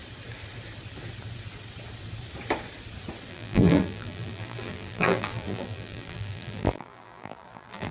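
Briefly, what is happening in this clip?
Irregular knocks and bumps of people moving about in a hallway and closet, with door and cupboard sounds, over a steady low hum and hiss.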